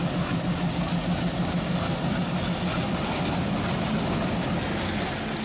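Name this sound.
toy train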